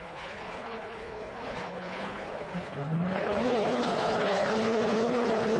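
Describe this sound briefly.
Ford Fiesta RS WRC rally car at full speed on a gravel stage, its turbocharged four-cylinder engine rising and falling with gear changes.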